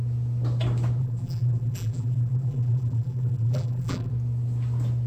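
A steady low electrical hum, with a few short scratches of a dry-erase marker drawing boxes on a whiteboard.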